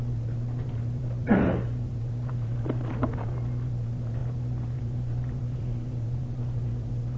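A steady low hum through a pause in the talk, with a few faint small noises and one brief louder noise about one and a half seconds in.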